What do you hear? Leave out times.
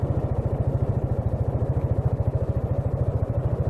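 Piaggio MP3 500 scooter's single-cylinder engine running steadily at low revs, a regular low throb with no rise or fall.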